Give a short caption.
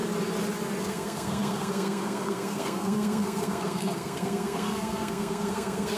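Honeybee colony buzzing inside a top bar hive: a steady drone of many wingbeats.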